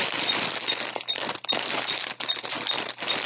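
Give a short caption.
Plastic packaging bag crinkling and rustling irregularly as skeins of yarn are handled and pulled from it.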